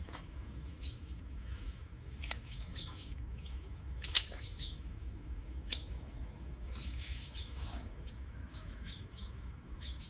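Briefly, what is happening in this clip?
Pruning shears snipping small branches off a loa (cluster fig) tree: a handful of sharp snips at irregular intervals.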